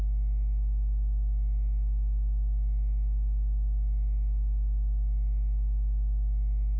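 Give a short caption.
Loud, steady low electrical hum like mains hum, with a faint pulsing in its upper tones.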